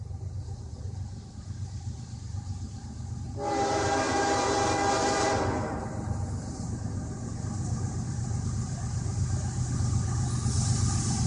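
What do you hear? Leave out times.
CSX freight train's diesel locomotives approaching a grade crossing, rumbling and sounding their multi-tone air horn in several blasts, the last two nearly run together.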